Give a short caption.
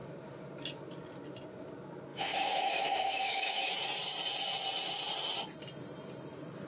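ABU Ambassadeur 2500C baitcasting reel with a Brimo spool on bearings, tuned to run with as little oil and drag as possible.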